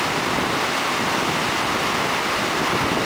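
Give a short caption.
Steady, loud rush of whitewater from a river weir running with three gates open, churning into a standing wave.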